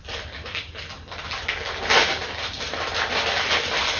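Clear plastic wrapper around a plastic syringe crinkling and rustling as it is handled, in soft irregular rustles with a slightly louder one about two seconds in.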